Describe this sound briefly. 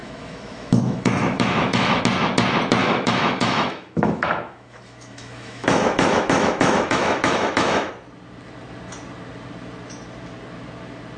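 Hammer tapping bottle caps onto a wooden pole, fastening them along a lagerphone stick.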